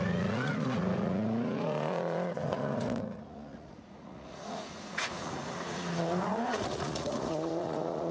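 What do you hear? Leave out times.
Rally cars driven hard on loose gravel: engines revving up and falling back through gear changes, with gravel and stones spraying from the tyres.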